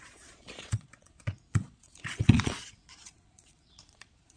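Pearl necklace with small purple beads being picked up and handled, the pearls clicking and rattling against each other in a series of small, irregular clicks, with a louder knock-and-rustle cluster about two and a half seconds in.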